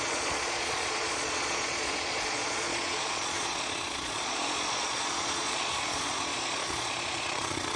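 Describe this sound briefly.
Hyper Touch 6.5 amp corded reciprocating saw running, its bigger blade cutting through a birch log. The motor starts at once and its pitch wavers as the blade bites.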